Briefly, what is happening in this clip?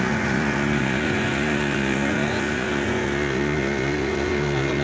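Small boat's outboard motor running steadily at cruising speed, with the rush of water from the wake.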